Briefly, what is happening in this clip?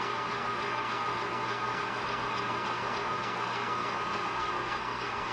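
Gear-head metal lathe running with aluminium bar stock spinning in the chuck: a steady mechanical whine with a faint regular pulse.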